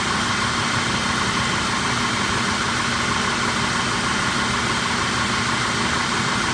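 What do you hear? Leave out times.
Volkswagen Jetta GLI engine idling steadily, heard faintly and evenly without revving.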